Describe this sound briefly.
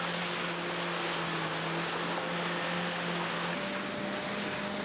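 Small motorboat under way: its engine hums steadily, the note stepping up or down a few times as the revs change, over the constant rush of water spray and wind past the hull.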